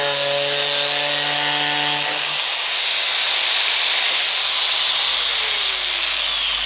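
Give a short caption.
Handheld angle grinder running and cutting through the plastic casing of a fan capacitor, a steady whining noise with clear tones while the disc is in the cut.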